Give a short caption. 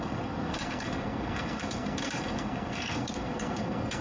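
Plastic spiral cable wrap being wound around a bundle of wires and tubing: irregular light plastic clicks and rubs.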